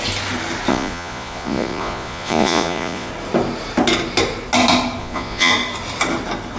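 Metal spoon scraping and clinking against a metal cooking pot as cooked biryani rice is turned over and mixed. There are irregular sharp clanks, most of them in the second half.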